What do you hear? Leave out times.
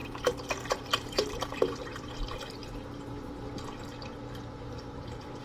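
Chicken stock poured from a carton spout into a stainless steel stockpot of broth, glugging and splashing.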